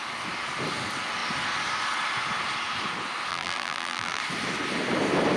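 John Deere 6215R tractor's six-cylinder diesel engine running steadily under load while pulling a six-furrow plough. It gets louder about four and a half seconds in as the tractor draws closer.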